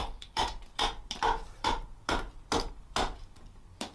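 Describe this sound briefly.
Hatchet chopping a jacaranda plate blank on a tree-stump chopping block, hewing it round.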